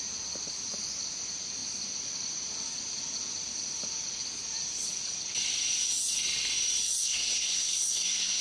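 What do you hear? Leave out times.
Forest insects keeping up a steady high-pitched shrill.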